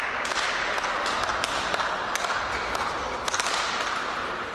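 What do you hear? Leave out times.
Sports hall din: many sharp racket hits on shuttlecocks from several courts at once, over a steady wash of distant voices and movement.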